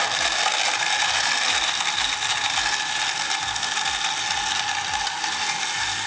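Electric countertop blender running steadily, blending a smoothie of yogurt, milk, cream and ice, with an unchanging motor whine.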